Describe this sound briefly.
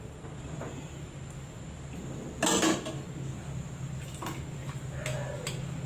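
Metal ladle knocking against a stainless-steel pot as soup is scooped into a bowl.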